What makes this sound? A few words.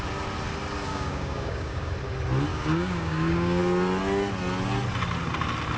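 snowmobile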